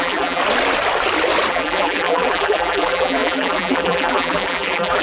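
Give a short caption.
Water splashing and churning as a hippopotamus moves through a river.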